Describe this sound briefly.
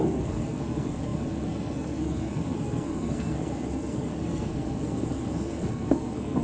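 Steady low background noise.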